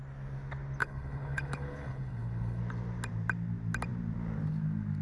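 DJI Avata's motors and propellers spinning at idle while the drone sits armed on the ground, a steady low hum that starts at once and shifts in pitch about two and a half seconds in, with scattered sharp ticks.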